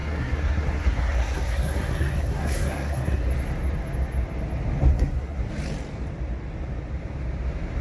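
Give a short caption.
Car driving: a steady low rumble of engine and road noise.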